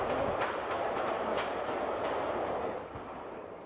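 Rushing, hissy outdoor sound from old archival field footage, with a few faint sharp cracks in the first half, fading toward the end.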